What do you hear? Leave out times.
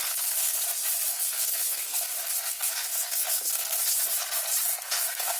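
Tumbled glass pieces being washed and sifted on a wire-mesh screen: a steady hiss with small clinks and rattles of glass.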